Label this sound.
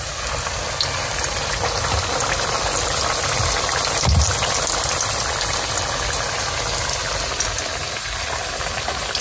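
cooking sizzle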